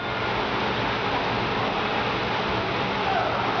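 Steady rushing background noise of a large indoor sports hall, with faint, distant voices near the end.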